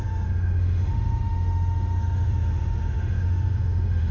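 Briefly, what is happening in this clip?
BNSF diesel locomotives passing close by: a loud, steady low engine drone with a thin steady whine above it.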